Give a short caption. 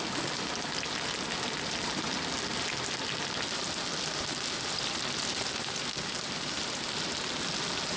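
Meat sizzling on a camping grill.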